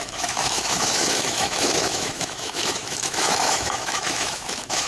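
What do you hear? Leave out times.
Packaging being handled and unwrapped: crinkling and rustling with scattered sharp clicks and knocks of small parts.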